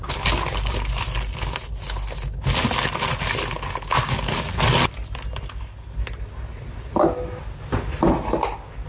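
Plastic bread bag of bagels crinkling and rustling as it is untwisted and opened, for about five seconds. A few short knocks follow near the end.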